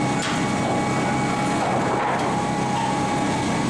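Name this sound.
sawmill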